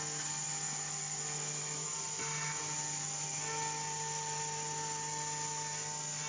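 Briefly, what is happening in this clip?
CNC door lock boring machine running: a constant high-pitched whine from its high-speed spindle over a steady hum.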